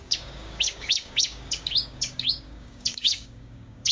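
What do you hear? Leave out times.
Bar-winged prinia (ciblek) singing.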